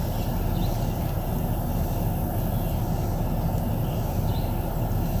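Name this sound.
ambient noise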